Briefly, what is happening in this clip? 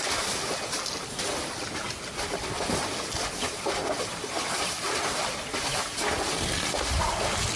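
Wet splashing and sloshing in shallow muddy water as a baby elephant rolls about in it, with irregular small splashes over a steady outdoor hiss.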